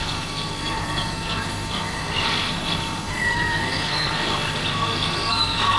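Gulls calling: many short overlapping cries that grow louder and busier toward the end, over a faint steady hum.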